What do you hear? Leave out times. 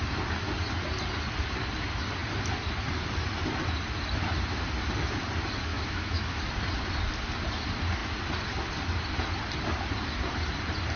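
Fast-flowing floodwater rushing and churning over rocks: a steady rushing noise with a deep rumble underneath.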